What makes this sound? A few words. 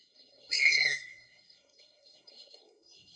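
rooster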